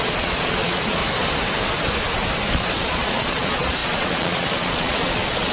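Waterfall's falling water rushing loudly and steadily close to the microphone, with an uneven low rumble underneath.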